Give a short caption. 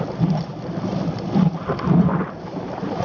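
Wind buffeting the microphone of a handlebar-mounted camera on a moving bicycle: a steady, loud rumble with gusty surges, over the hum of tyres rolling on asphalt.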